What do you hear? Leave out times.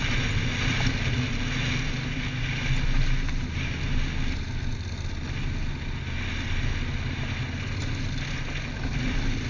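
Motorcycle engine running steadily at cruising speed on a gravel track, with wind rushing over the camera.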